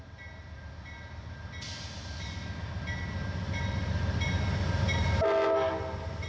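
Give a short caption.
Amtrak diesel locomotive sounding its multi-note air horn in a series of blasts.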